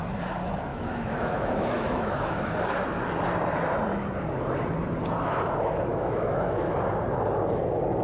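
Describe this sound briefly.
Twin-engine business jet's turbofans running as it rolls down the runway: a continuous engine rush with a thin, high whine that sinks slowly in pitch. Heavy wind noise buffets the microphone.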